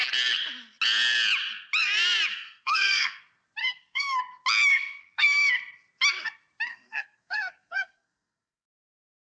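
Macaque screaming: a run of high, arching shrieks, packed together at first, then breaking into short separate calls about twice a second that stop about eight seconds in.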